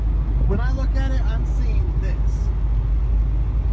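Steady low road and engine rumble inside the cabin of a Toyota 4Runner cruising at highway speed, with a man's voice talking over it about a second in.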